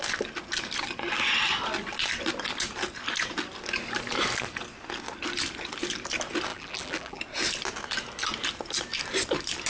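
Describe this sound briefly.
Several people chewing and biting into crispy deep-fried pork belly (bagnet) with its crackling skin, an irregular run of wet chewing and sharp crunches.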